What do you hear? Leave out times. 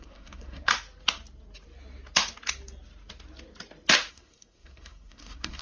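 Sharp clicks and snaps of a metal keyboard backing plate being pried and lifted off a laptop's plastic palm-rest case, about six separate clicks.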